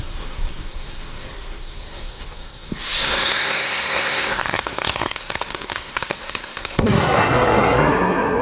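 Firework hissing for about a second and a half, then a quick run of sharp crackles, then one loud bang about six and a half seconds in that rumbles and echoes away over the next few seconds.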